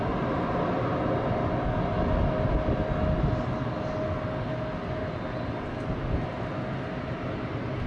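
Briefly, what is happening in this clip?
Jet airliner turbofan engines running at taxi power: a steady rumble with an even whine over it.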